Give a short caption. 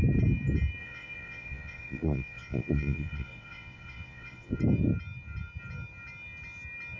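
Railroad crossing warning bell ringing steadily and evenly while the crossing signal stays active after a train has cleared.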